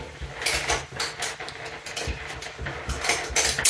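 Climbing hardware being handled: light clicks and clinks of a carabiner and rope lanyard, then one sharp metallic click near the end as the carabiner is clipped onto a harness D-ring.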